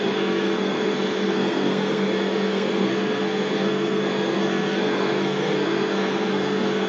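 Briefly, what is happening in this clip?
Steady electrical hum, several fixed tones with a hiss beneath.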